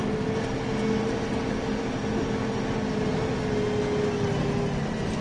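BMC Fatih truck's diesel engine running steadily at an even speed on a gravel road, a constant drone mixed with tyre and road noise.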